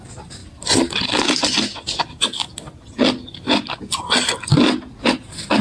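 Close-range eating sounds of kimchi being bitten off a fork and chewed: irregular short crunches and wet mouth noises from the fermented cabbage, whose tough stems are hard to bite.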